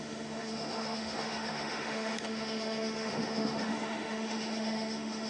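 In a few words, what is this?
insects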